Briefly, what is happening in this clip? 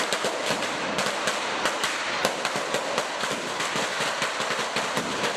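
A long string of firecrackers laid along the kerb going off in a rapid, continuous crackle of bangs.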